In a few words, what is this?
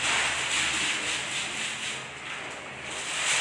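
plastic film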